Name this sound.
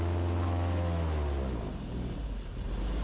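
airboat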